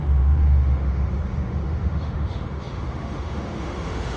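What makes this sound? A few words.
sparrow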